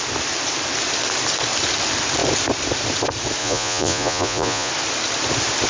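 Heavy hurricane surf breaking with wind-driven rain: a steady, even hiss of water with scattered sharp taps and crackles, the strongest near the middle.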